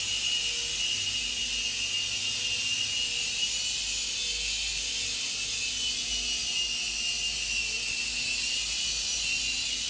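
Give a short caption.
Syma S110G coaxial micro RC helicopter flying: a high, thin whine from its small electric motors and rotors. The pitch wavers as the throttle changes.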